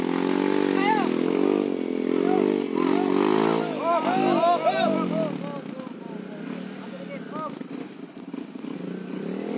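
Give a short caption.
Trail-bike engines revving up and down again and again as the bikes are worked through deep mud, with voices shouting.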